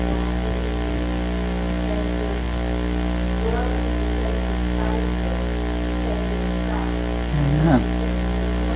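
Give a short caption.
Steady electrical mains hum.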